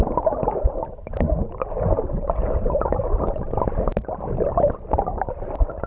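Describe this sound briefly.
Wind and water rushing on the microphone.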